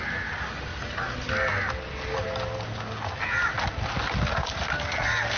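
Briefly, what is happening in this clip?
Crows cawing repeatedly.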